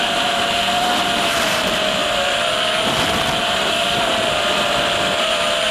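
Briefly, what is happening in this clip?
Brushless motors and propellers of a 250 mm FPV race quadcopter (Racerstar 2204 2300KV motors, 5045 props) whining over a steady rush of air.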